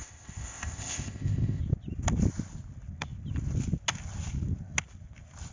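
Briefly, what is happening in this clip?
A kodal (digging hoe) chopping into the dry soil of a harvested paddy field to open a rat burrow.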